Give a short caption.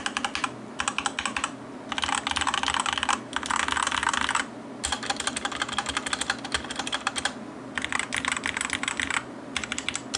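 Typing on a DIERYA DK63 60% mechanical keyboard with coated ABS keycaps.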